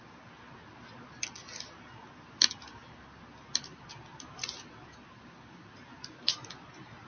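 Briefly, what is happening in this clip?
A dozen or so sharp, short clicks at irregular intervals from someone clicking on a computer while navigating on screen, over a faint room hiss.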